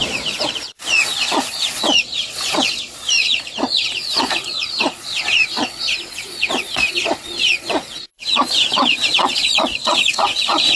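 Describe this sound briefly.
A flock of chickens clucking, with many quick, high, falling chirps, heard across several short clips joined by hard cuts. In the first clip, loud swells of rushing noise cover the birds.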